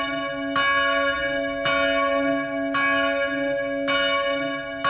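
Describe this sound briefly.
A single church bell being rung.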